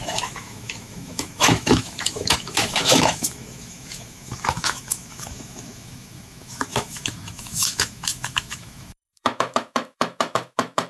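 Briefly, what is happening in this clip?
Pokémon card being slid into a soft plastic sleeve and a rigid plastic toploader: scattered light plastic clicks and rustles from handling.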